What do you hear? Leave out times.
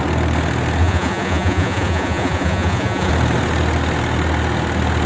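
A tractor-driven wheat thresher running steadily: the tractor's engine drones under a continuous mechanical din.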